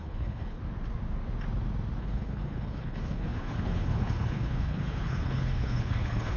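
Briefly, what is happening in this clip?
Road traffic: cars driving past on a city street, a steady noise of engines and tyres.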